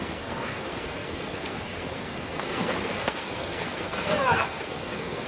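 Steady rush of a shallow stream flowing over rocks, with water splashing as it is scooped with a container and thrown about by hand.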